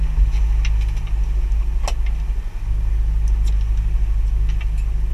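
Boat engine running steadily, a low drone, with a few short sharp clicks over it, the loudest about two seconds in.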